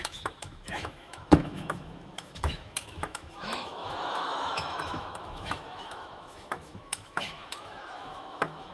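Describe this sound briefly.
Table tennis rally: the ball clicks sharply off the rackets and the table again and again at an uneven, quick pace.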